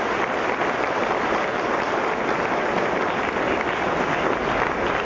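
Audience and cast applauding steadily.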